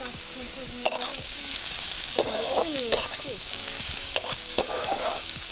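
Chopped onion, capsicum and spring onion greens sizzling in oil in a metal kadai while a steel spatula stirs them. The spatula scrapes and clacks against the pan several times.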